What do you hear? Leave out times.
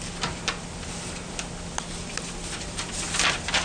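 A sheet of paper handled and rustled.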